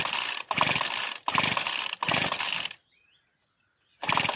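Recoil pull-start cord being yanked repeatedly on a Partner strimmer's two-stroke engine, cranking it over with fuel squirted straight into the cylinder. It makes four quick rasping pulls, then a break of about a second, then another pull near the end; the engine has not yet caught.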